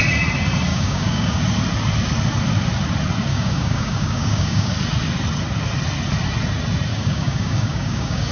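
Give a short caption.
A steady low rumble of background noise.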